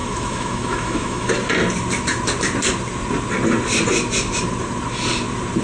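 Two people eating cookies: a scatter of small crunches and clicks from chewing, thickest about one and a half seconds in and thinning out later, over a steady faint hum.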